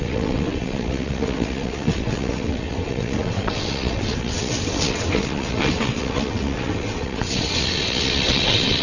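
Indian Railways passenger train running at speed, heard at the carriage doorway: a steady rumble of wheels on track with scattered clicks from the rails. A higher steady ringing joins about seven and a half seconds in, as the train runs onto a steel girder bridge.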